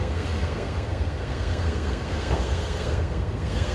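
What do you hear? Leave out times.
Freight train of autorack cars rolling past, a steady low rumble of wheels on rail.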